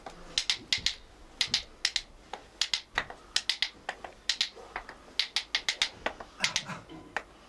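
Wooden spoons clacked together in short runs of two or three sharp clacks, repeated irregularly, in imitation of a stork's clattering bill.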